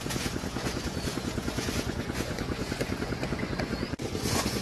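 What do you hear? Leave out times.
Small engine running steadily with a fast, even pulse.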